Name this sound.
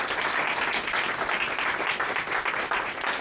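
applause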